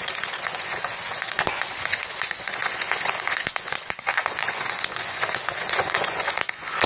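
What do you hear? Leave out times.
Newly lit wood campfire of split kindling, twigs and pine cones crackling in a metal fire stand as it catches, with sharp irregular pops throughout over a faint hiss.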